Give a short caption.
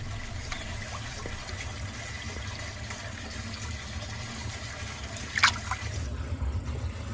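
Water dribbling and lightly splashing as raw beef brains are lifted dripping from a bowl of water and set into a large pot of water, over a low steady outdoor background.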